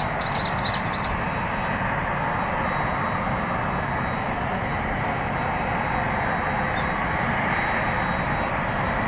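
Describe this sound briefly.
Jet engines of a Japan Airlines Boeing 767 running at low power as it rolls slowly on the runway.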